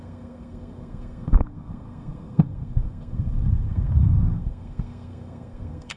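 Handling noise at a fly-tying vise: two sharp clicks about a second apart, then a low rumble lasting about a second and a half, over a faint steady hum.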